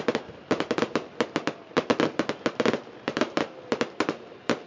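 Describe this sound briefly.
Aerial fireworks display.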